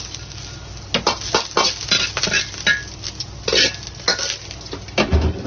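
Metal ladle clinking and scraping against an iron wok as chopped garlic sizzles in chicken fat, the wok lifted off the heat to keep the garlic from burning. A heavier low knock about five seconds in, as the wok goes back down.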